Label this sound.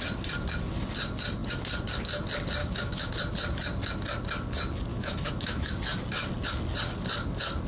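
knife scraping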